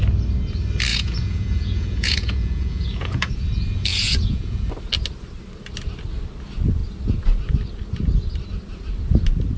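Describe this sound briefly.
Scattered metallic clicks and knocks of hand tools and cable lugs as heavy cables are fastened onto boat battery terminals, with handling noise.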